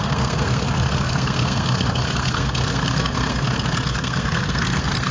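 North American B-25 Mitchell's twin Wright R-2600 radial engines running at low power as the bomber taxis, a steady engine sound with a rapid, even pulse.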